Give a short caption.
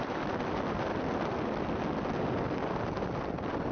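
Wind buffeting a helmet-mounted microphone on a moving motorcycle, a steady loud rush, with the Triumph Tiger 800 XCx's three-cylinder engine running underneath.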